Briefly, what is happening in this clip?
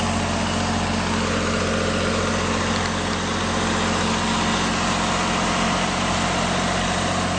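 Boom lift's engine running steadily under load while the boom raises the work platform.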